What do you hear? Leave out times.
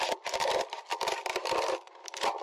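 Cured fiberglass layup being prised and peeled off its form by hand: a rapid, irregular run of loud cracks, pops and tearing as the laminate breaks free.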